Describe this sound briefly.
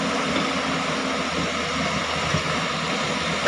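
JCB 205 tracked excavator's diesel engine running steadily while it digs, with a few sharp knocks as the bucket works into earth and stones.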